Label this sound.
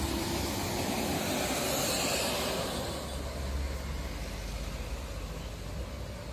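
bus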